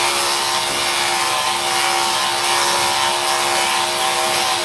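Electric pet grooming clippers running with a steady buzzing hum as they trim a small white dog's coat.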